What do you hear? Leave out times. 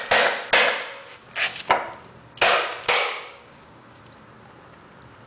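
Hammer blows on a chisel held upright against the edge of a parquet strip, cutting away its tongue so the strip can drop back into place: about ten sharp knocks in quick groups of two or three.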